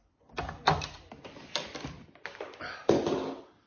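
Tableware knocked and set down on a table: a run of taps and clatters, loudest about a second in and again about three seconds in.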